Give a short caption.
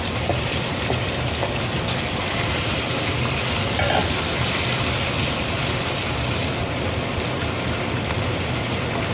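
Marinated pork slices sizzling in hot oil in a wok while being stirred with a wooden spatula.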